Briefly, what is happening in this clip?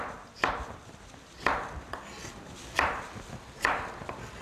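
Chef's knife chopping down through a raw vegetable onto a cutting board, dicing it into small cubes.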